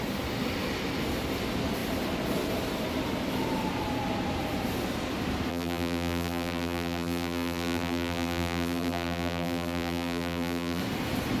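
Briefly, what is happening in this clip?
Seoul Line 7 subway train pulling in along the platform screen doors and braking to a stop, its motor whine falling in pitch.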